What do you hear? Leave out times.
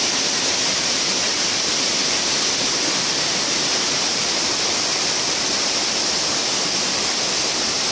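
A steady, loud rush of falling water from a waterfall.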